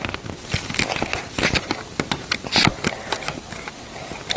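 Plastic Lego pieces clicking and clattering as they are handled, with one sharper click about two and a half seconds in.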